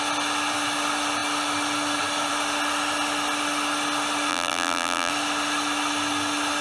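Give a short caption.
CNC router spindle running at a steady speed while its small end mill cuts letter outlines into a wood panel: a constant hum and a high whine over an even rush of cutting noise.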